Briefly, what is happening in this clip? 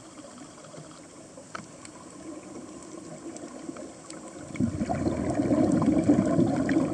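Scuba regulator breathing heard underwater: a short high hiss on each inhale.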